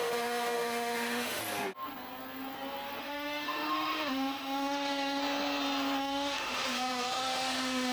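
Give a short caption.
Rally car engines at full throttle on a tarmac stage.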